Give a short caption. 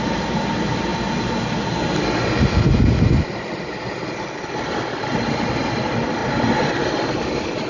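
GE window air conditioner running with a steady hum.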